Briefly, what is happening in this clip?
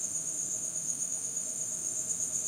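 Steady high-pitched insect chirping, a fast even pulsing trill running throughout, with a faint low hum underneath.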